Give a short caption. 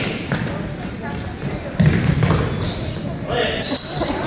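Basketball game sounds in an echoing school gym: a ball dribbling and bouncing on the hardwood, sneakers squeaking, and players and spectators calling out.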